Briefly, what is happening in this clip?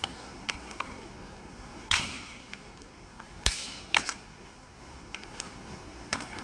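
A small screwdriver prying at the plastic housing of a Jeep TJ clock spring: irregular clicks and snaps of the plastic.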